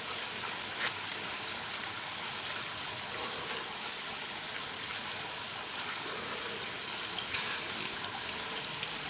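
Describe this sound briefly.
Wild boars rooting in forest leaf litter, heard faintly over a steady hiss.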